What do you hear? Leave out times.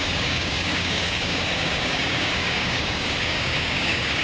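Vietnam War Swift boat's twin diesel engines running steadily as it cruises past: a low hum under a steady hiss.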